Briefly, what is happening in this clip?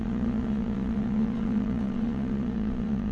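KL-UA272KAM city bus running, heard from inside the cabin.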